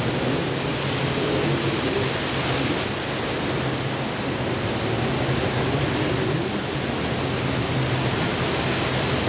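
Ocean surf washing onto the beach: a loud, steady rush, with a low steady hum that comes and goes underneath.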